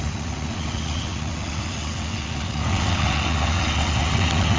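A 1950 Dodge pickup's engine idling steadily, heard from behind the truck, getting slightly louder about three seconds in.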